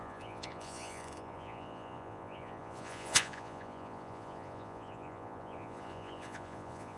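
A fishing rod whipping through the air on a cast, one sharp swish about three seconds in, over a quiet steady outdoor background.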